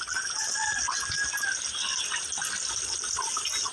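Chicken and potato curry simmering in a pan: faint, scattered bubbling pops from the thick gravy.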